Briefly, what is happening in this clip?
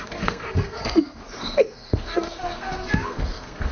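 A dog whining at play: a few short whimpers.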